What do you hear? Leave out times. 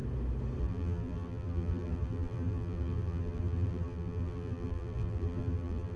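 Steady, loud aircraft cabin noise on a microgravity research flight: a constant low engine and airflow rumble.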